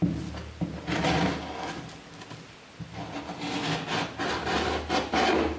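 Metal paint scraper pushed in repeated strokes along a wooden cabinet frame, scraping off paint softened and blistered by chemical stripper, with small clicks as the blade catches.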